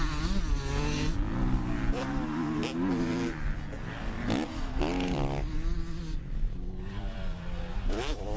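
Several motocross bikes revving on a dirt track, their engine pitches rising and falling with the throttle. One engine revs up sharply near the end as a bike takes a jump.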